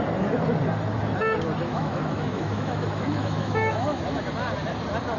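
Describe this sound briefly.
Car horns giving short toots as cars pass slowly.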